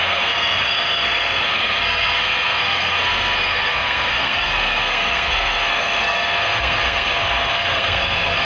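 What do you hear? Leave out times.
Model railroad freight train rolling past on the track: a steady whirring rumble of wheels on the rails.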